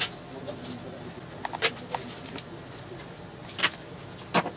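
Light handling clicks and taps, about six, as a stripped wire is worked into a screw terminal on a small circuit board, the last two the loudest.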